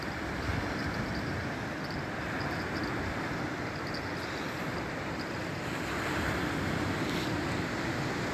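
Steady wind and surf noise on a beach: waves washing on the shore and wind on the microphone, swelling a little about two-thirds of the way through.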